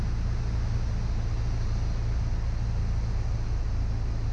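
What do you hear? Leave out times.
Piper Cherokee 180's four-cylinder Lycoming engine and propeller droning steadily, heard from inside the cabin on final approach, with some rush of air.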